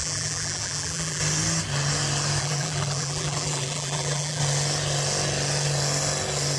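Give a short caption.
John Deere tractor's diesel engine running hard under full load in a tractor pull, holding a steady high pitch with a few brief dips.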